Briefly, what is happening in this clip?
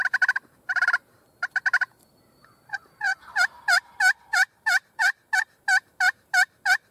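Turkey yelping.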